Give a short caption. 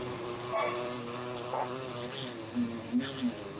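A small electric drill runs with a fine bit, boring through the crimped metal pin of a two-pin fluorescent lamp's plastic base. It makes a thin buzz that wavers in pitch as the bit loads up.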